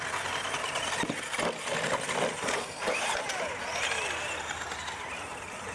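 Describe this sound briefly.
Several radio-controlled monster trucks racing on dirt, their motors whining up and down in pitch as they accelerate and slow, with tyres scrabbling on the loose dirt. Sharp knocks a couple of times as trucks hit ramps or tumble over, one truck rolling onto its roof.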